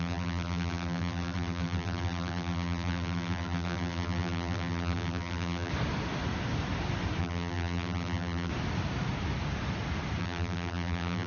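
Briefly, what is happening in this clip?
Muddy floodwater of a swollen river pouring over a waterfall: a steady, loud rush of water with a deep rumble underneath.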